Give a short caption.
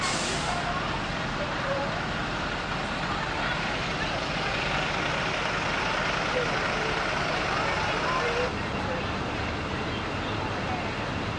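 Diesel school bus engines running.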